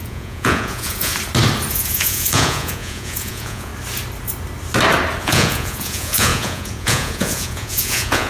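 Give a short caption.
Basketballs repeatedly striking the backboard and rim and bouncing on a concrete floor during a run of shots.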